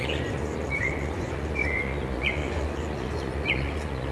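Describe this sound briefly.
Northern mockingbird singing: phrases of short notes, each repeated several times.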